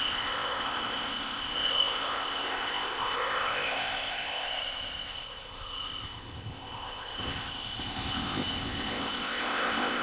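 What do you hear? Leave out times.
Electric HK600GT RC helicopter in flight, its 1200KV brushless motor and rotor giving a steady high whine.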